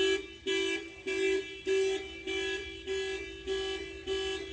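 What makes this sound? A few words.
car alarm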